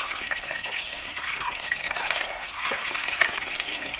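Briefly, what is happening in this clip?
Water trickling and splashing steadily while a small dog's wet curly coat is washed by hand.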